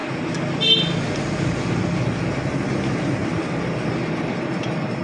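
Steady mechanical drone of metal-working lathe machinery, rising a little about half a second in, with one sharp metallic clink soon after.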